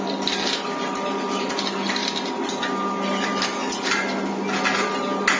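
Steel printer parts clinking and knocking as a bracket and roller holder are fitted onto a steel shaft: irregular sharp metal clinks, the loudest near the end, over a steady hum.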